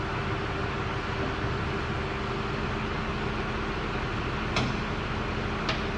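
Steady machine-like background noise with a faint low hum, broken by two sharp clicks about four and a half and five and a half seconds in as tools or parts are handled on the machine.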